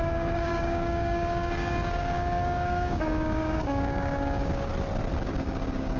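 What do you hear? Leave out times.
Honda CB650R inline-four engine pulling hard under riding load.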